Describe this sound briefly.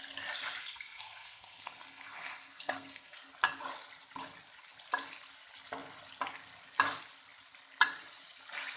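Chicken pieces simmering in sauce in a steel wok with a steady hiss.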